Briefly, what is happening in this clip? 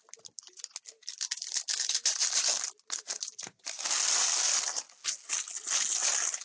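Foil trading-card pack wrappers crinkling and tearing as packs are ripped open by hand, in several loud rustling bursts with cards clicking between them.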